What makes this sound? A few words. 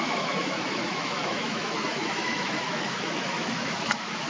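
ambient noise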